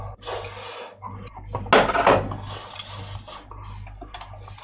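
Dishes being handled: two sharp clinks close together, about two seconds in, from a plate and chopsticks. Soft hissy noise comes and goes around them.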